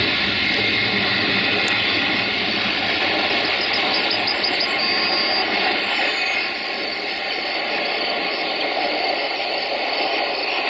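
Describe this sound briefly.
Siemens Desiro VT642 diesel multiple unit running away into the distance.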